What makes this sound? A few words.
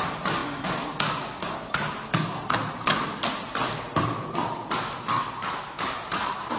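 horse hooves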